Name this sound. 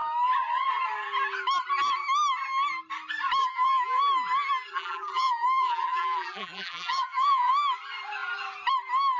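dog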